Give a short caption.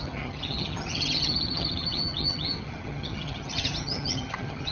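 Agate canary singing continuously: fast rattling trills and rolls, some sliding downward, mixed with short chirped notes.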